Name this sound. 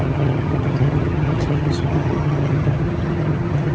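car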